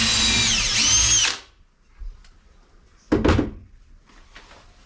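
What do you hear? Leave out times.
Power drill driving a screw.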